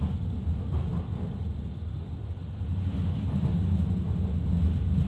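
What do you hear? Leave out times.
S-Bahn train running, heard from inside the carriage.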